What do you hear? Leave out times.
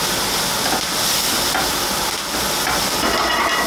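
Chopped red onion, red pepper and garlic sizzling steadily in a non-stick frying pan on a gas hob, with scattered clicks and scrapes of a spatula stirring them against the pan.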